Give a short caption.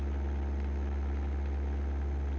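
Passenger aircraft cabin noise in flight: a loud, steady engine drone with a strong low hum and several steady tones.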